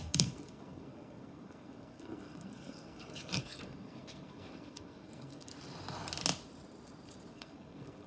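Fillet knife cutting through a crappie's flesh and skin on a plastic cutting board, heard as three short cuts: one at the start, one about three and a half seconds in, and one about six and a half seconds in.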